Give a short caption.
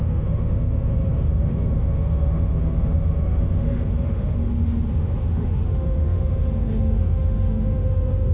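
Solaris Urbino 15 city bus under way, heard from the passenger cabin: its DAF 9.2-litre diesel engine and ZF Ecolife automatic gearbox run with a loud, steady low rumble.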